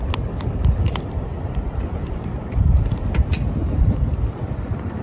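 Wind rumbling on the microphone, with scattered light clicks and crackles.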